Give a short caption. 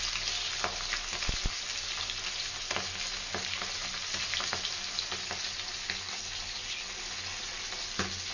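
Tangra catfish frying in mustard oil in a metal kadai: a dense, steady sizzle with crackling from the oil, and a few sharp knocks of a metal spatula against the pan.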